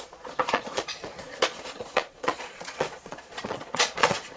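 Cardboard Funko Pop box being handled and opened, its flaps tugged: a run of irregular sharp clicks and scrapes, loudest near the end.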